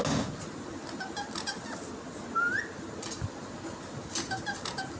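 Indian ringneck parrot moving in its wire cage: a sudden loud rustle just after the start, then scattered small clicks and faint short squeaks, with one short rising squeak a little before the middle.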